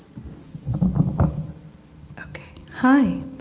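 Soft murmured and whispered voices, then a short voiced syllable from a person about two and a half seconds in.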